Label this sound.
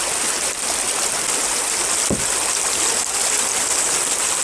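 river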